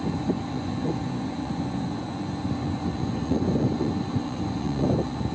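York air-cooled chiller's condenser fan motors running: a steady low mechanical drone with rushing air. The fans are being switched on one at a time from the controller in an individual test run.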